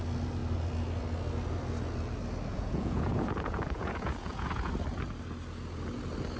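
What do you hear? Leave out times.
Trane XE1200 air conditioner outdoor unit running after startup: a steady compressor hum under the rushing noise of the condenser fan. There are a few louder surges.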